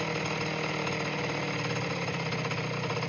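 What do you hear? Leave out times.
Junak 806 scooter's 50 cc two-stroke engine idling steadily, its idle speed just set on a new carburettor that no longer floods.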